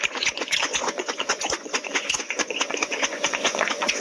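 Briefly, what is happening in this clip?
Close-miked eating sounds: a hand squishing and mixing rice with curry on a steel plate, with wet chewing and smacking. Many small clicks and crackles run on without a break.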